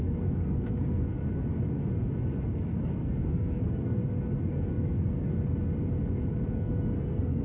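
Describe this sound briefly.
Cabin noise inside a Boeing 737-800 on its landing approach: a steady rush of airflow and the CFM56-7B turbofan engines, with a faint hum held at one fixed pitch.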